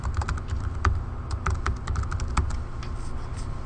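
Typing on a computer keyboard: a quick run of keystrokes through the first two and a half seconds, thinning out after that, over a steady low hum.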